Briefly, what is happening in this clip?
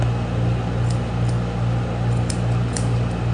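Grooming scissors snipping the hair around a small dog's mouth.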